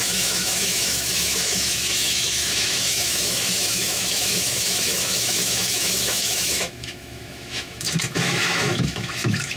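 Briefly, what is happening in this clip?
400-grit sandpaper rubbed by hand over a hard, glossy oil-paint coat, wet-sanding it flat: a steady scrubbing hiss.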